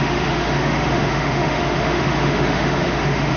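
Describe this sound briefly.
High-pressure drain-jetting unit running, its 24 HP Kohler twin-cylinder petrol engine driving a triplex plunger pump, with the hiss of the water jet spraying.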